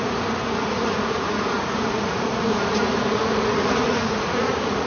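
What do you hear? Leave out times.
A swarm of honeybees buzzing steadily as they fly over and crawl on wet rocks collecting water. The hum wavers.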